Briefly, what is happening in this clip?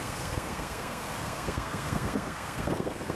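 Steady rushing noise with irregular gusts of wind buffeting the microphone.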